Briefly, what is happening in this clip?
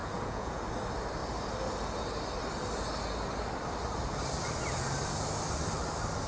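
A 15-inch-gauge 4-6-2 Pacific steam locomotive runs steadily along the track away from the listener.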